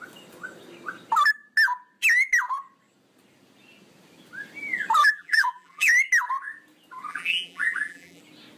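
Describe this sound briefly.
Straw-headed bulbul (cucak rowo) singing.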